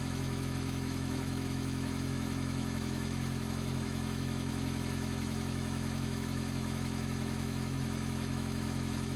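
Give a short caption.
Ferrari F430's 4.3-litre V8 idling steadily after a cold start.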